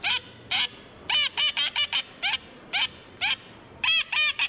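Mouth-blown wooden duck call imitating a hen teal: a series of short, high quacking notes, some single and some in quick runs of three or four.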